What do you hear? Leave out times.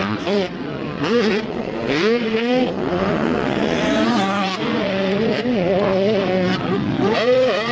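Super Mini dirt bike engine revving hard and falling off again and again as the rider works the throttle through the jumps and turns.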